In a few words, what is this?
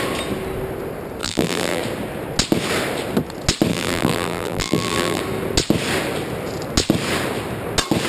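rifle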